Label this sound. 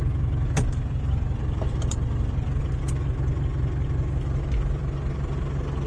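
tractor engine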